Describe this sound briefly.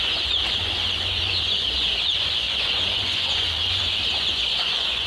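Kienyeji chickens, a flock cheeping in a dense, continuous high chorus.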